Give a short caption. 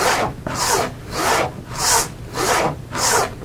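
Dovo Best Quality 6/8 straight razor being stropped with light pressure on the chromium-oxide-treated fabric side of a strop.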